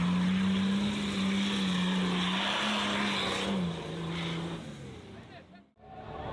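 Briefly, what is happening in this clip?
Nissan Patrol's diesel engine revved hard and held at high revs under full load as it climbs a muddy trench.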